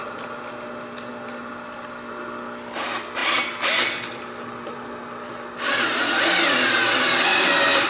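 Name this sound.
cordless drill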